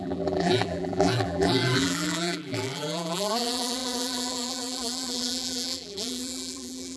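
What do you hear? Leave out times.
1/5-scale FG monster truck's two-stroke petrol engine revving up and down again and again under throttle.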